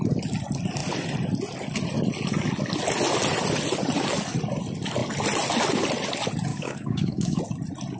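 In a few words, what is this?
water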